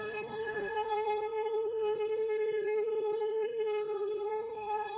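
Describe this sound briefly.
ASC Tempest T-135 rotating electromechanical outdoor warning siren sounding a steady single-tone alert. The pitch holds level while the volume swells and fades slowly as the horn rotates toward and away from the listener.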